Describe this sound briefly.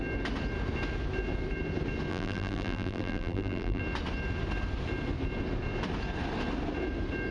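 A long freight train's cars rolling past at a steady speed: a continuous rumble of steel wheels on rail with scattered clicks, and a thin, steady high ringing tone over it.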